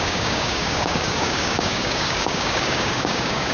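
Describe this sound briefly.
High-heeled shoes clicking on stone paving.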